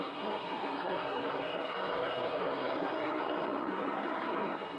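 Radio-controlled 3D helicopter flying overhead, its rotor and motor whine shifting up and down in pitch as it manoeuvres.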